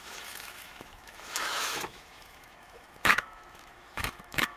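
Handling noise from a handheld camera: a short rustle about one and a half seconds in, then a few sharp clicks, the loudest about halfway through and two more close together near the end.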